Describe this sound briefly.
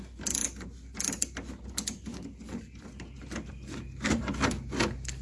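Scattered clicks and light knocks from a hand screwdriver being handled.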